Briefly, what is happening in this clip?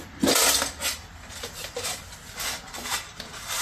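A round metal tin being handled and opened: sharp clacks and rattles of the tin and of the small metal jewellery pieces inside.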